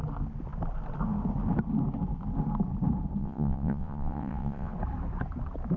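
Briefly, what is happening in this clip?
Muffled water noise picked up by an underwater camera: a low rumble and slosh with many small clicks and knocks, the higher sounds cut away.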